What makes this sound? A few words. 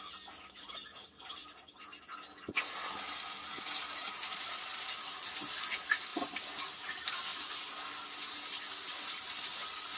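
shower spray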